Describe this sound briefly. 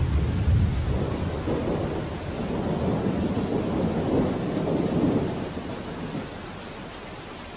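Steady rain with rolling thunder.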